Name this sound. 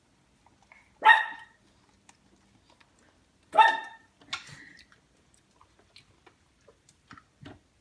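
dog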